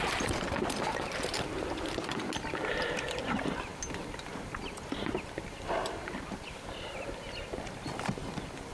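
Hoofbeats of a horse ridden at pace through dry grass, with irregular clicks and knocks, the sharpest about two and a half seconds in.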